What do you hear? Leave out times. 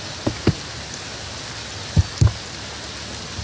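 Steady rain hissing.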